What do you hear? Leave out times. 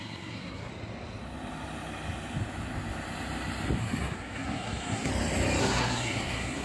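A car passing by on a highway.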